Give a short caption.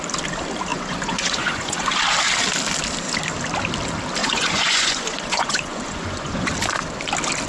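Muddy water splashing and sloshing as it is bailed out of a shallow rock pool with a metal bowl and by hand: repeated splashes in two spells.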